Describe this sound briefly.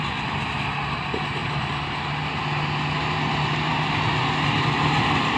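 Kubota MU5501 tractor's four-cylinder diesel engine running steadily under load while it drives a straw cutter through paddy stubble.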